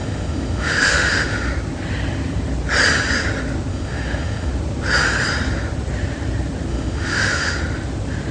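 A woman breathing out hard as she lifts into each crunch: four faint exhales about two seconds apart.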